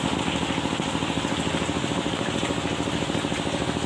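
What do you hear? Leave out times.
Rain falling steadily, an even hiss of drops.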